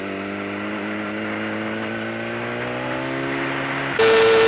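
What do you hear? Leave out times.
Racing superbike engine heard from an onboard camera.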